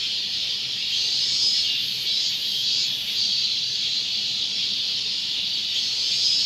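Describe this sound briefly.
Robust cicada (minmin-zemi, Hyalessa maculaticollis) singing.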